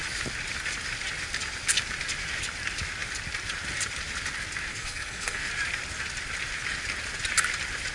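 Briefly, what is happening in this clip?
Footsteps of many runners on an asphalt road: a steady rush of overlapping footfalls, with a few sharper shoe slaps standing out.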